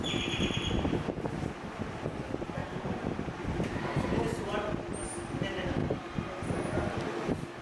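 Indistinct voices talking, none of it clear enough to make out as words, over a steady hum.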